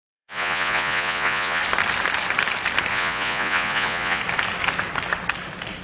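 A large audience applauding with many hands clapping. It cuts in about half a second in and fades away near the end.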